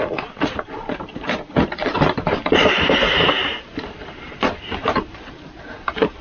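Cardboard doll box being handled and its front flap folded open: a run of small clicks and taps, a rustling scrape about two and a half seconds in, and a sharp snap about four and a half seconds in.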